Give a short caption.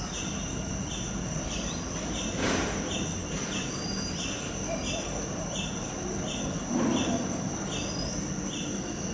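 Evening insect chorus.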